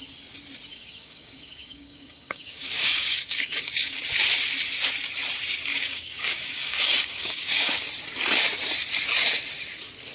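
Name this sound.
leaf rustling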